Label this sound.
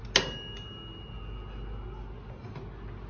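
oven timer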